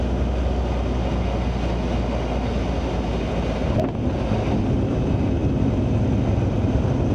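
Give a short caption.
Cessna 182G's engine and propeller running at low power, heard from inside the cabin.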